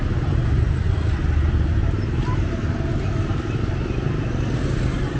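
Street traffic: motorbikes and cars running past with a steady low rumble.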